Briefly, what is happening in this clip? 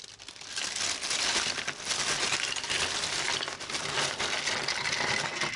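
Thin plastic bag crinkling as a heap of 3D-printed plastic parts is tipped out of it onto a cutting mat, the parts clattering and knocking together.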